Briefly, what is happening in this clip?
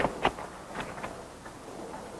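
Two men laughing and yelling in loud, broken bursts.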